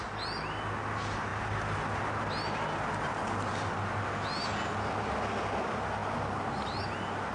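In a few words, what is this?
bird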